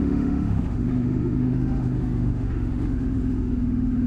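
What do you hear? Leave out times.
Big twin-cylinder adventure motorcycle engine running under way, heard from on the bike.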